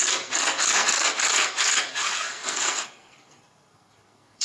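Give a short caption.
Hard metal knocks on the steel pipe of a hay ring being bolted together.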